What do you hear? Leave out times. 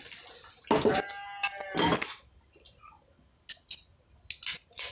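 Mouth sounds of eating raw young jengkol: a string of sharp, irregular cracks and clicks as the firm beans are bitten, peeled and chewed.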